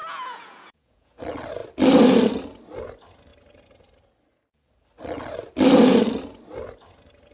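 A tiger roaring twice, about four seconds apart, each a short lead-in growl swelling into a loud, deep roar. Before the first roar, the last of an Atlantic puffin's wavering calls fades out.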